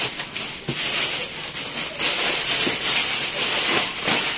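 Clear plastic wrapping crinkling and rustling as a packaged toy is handled, a continuous crackle with irregular sharper crackles.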